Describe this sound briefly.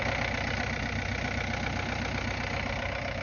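Yanmar diesel engine of a mini excavator idling steadily, with an even diesel clatter over a low hum.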